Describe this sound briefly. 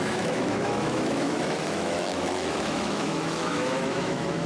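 Several racing motorcycle engines at high revs passing close by, their pitches rising and falling as the bikes go past and accelerate.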